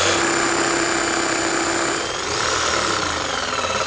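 Electric jigsaw running as it cuts a circle out of a wooden panel, the motor's pitch steady at first, then wavering up and down in the second half as the blade follows the curve.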